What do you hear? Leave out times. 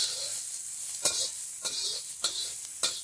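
Vegetables sizzling in oil in a hot steel wok, with a metal wok spatula scraping and clinking against the pan as it stirs.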